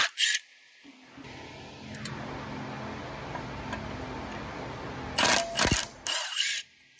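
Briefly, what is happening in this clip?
Cordless power driver spinning out the stator's mounting bolts in short bursts.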